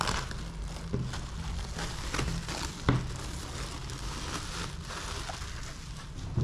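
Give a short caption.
Thin clear plastic wrapping being torn open and crumpled by hand, a continuous crinkling full of sharp crackles.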